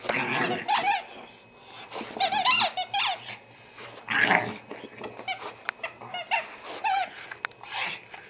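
Repeated high squeaks in short bouts every couple of seconds as a Pekingese mouths and chews a small toy cow.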